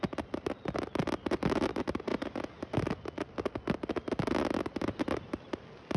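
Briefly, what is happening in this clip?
Fireworks display: a dense barrage of aerial shells bursting, with rapid bangs and crackling and several bigger swells.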